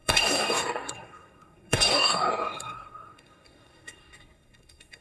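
Two shots from a .45 ACP Auto-Ordnance 1911 pistol, about a second and a half apart. Each is followed at once by the ringing clang of a steel target plate being hit, fading over about a second.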